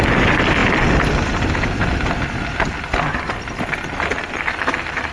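Downhill mountain bike rolling fast over a dirt and gravel trail: tyres crunching over the ground with many sharp rattles and clicks from the bike as it hits bumps. It is louder in the first half and eases off a little in the second.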